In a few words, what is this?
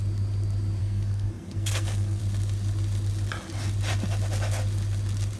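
frying pan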